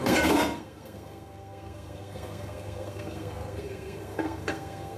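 A brief loud rushing noise near the start, then a metal wok set down on a gas stove's grate with a couple of short knocks about four and a half seconds in, over a steady low kitchen background.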